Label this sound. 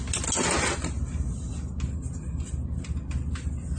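ratchet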